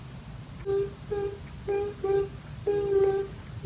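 A person humming a short tune with closed lips: a run of notes on nearly one pitch starting about a second in, four short ones and then two longer held ones.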